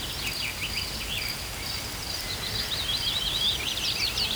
Vogelsang, Zehdenick, Germany - Drones zing and a Black Woodpecker hammers at the top of a dead tree
Visiting the abandoned exSoviet base of Vogelsang in 2020. My first trip outside Berlin during the Covid-19 pandemic. The train journey was better than expected. It was not so crowded and everyone wore a mask. Otherwise as normal. Sadly returning traffic in the city has brought back the pollution, so it was good to be in the forest and breath clean air again. Good weather too, pleasantly warm and a fresh breeze that constantly fluttered the leaves. Others were here too, flying drones that sound like overgrown mosquitos or just wandering.
There seemed to be a greater variety of wildlife than usual. Maybe they hav been less disturbed during the corona lockdown. For the first time I saw wild boar, a large tusked male with a much smaller female. These are big animals, but they moved away quickly after seeing us. A black woodpecker - the largest of the family - was another first. It's drumming on a dead tree was the loudest sound in the forest.
29 May 2020, 16:31